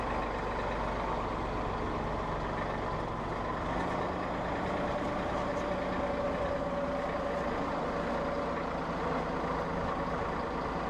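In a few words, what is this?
tractor engine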